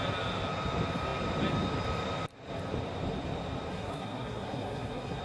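Jet turbine engines running on an airfield flight line: a steady rumble with a constant high whine over it. The sound drops out for a moment about two and a half seconds in, then carries on.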